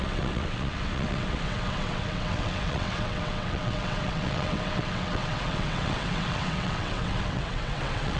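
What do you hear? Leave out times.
Mercury Verado outboard running hard as the boat gets under way.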